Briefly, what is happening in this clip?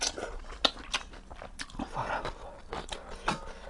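Close-miked eating of janchi guksu noodles.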